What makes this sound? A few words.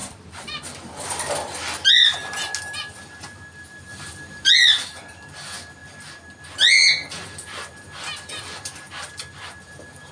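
parrot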